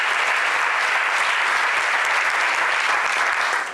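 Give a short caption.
A large audience applauding steadily.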